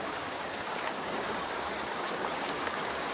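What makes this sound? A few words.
rain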